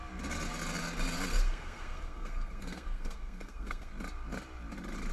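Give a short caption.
Dirt bike engine revving up and down as it is ridden over a rough dirt trail, its pitch climbing and dropping again and again, with clatter and scraping from the bumps.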